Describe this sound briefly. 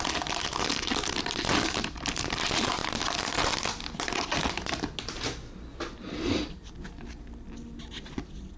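A trading card pack's wrapper being torn open and crumpled.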